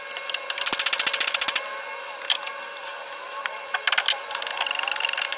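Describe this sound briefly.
A hand chisel or carving tool scraping and shaving a wooden sofa arm piece: short, irregular scraping strokes, some with a fine rasping grain, and light taps between them. A faint steady hum runs underneath.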